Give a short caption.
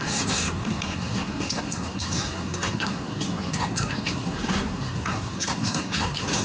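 Close-up eating sounds of soft beef bone marrow: wet chewing, lip smacks and sucking, heard as many small irregular clicks.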